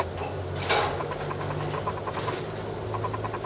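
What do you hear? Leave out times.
Caged canaries, one bathing in a cage bath.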